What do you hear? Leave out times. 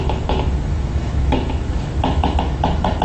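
Stylus tapping and clicking on a tablet's glass screen while handwriting: a string of faint, irregular clicks, some in quick clusters.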